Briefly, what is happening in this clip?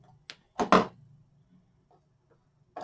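Small plastic model-kit parts clicking and tapping as they are handled and pressed together.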